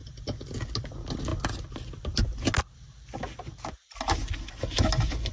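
Small plastic clicks and rattles as a wiring harness and its connectors are handled and plugged in behind a car's rearview mirror housing. Two sharper clicks come about two and two and a half seconds in.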